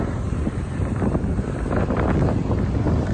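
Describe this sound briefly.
Wind buffeting the microphone over a steady low vehicle rumble, loud and unbroken.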